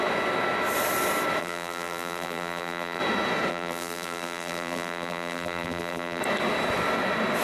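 Steady mechanical drone of fire engines running their pumps to feed a water jet, with a faint constant whine on top. Three short hisses come about three seconds apart.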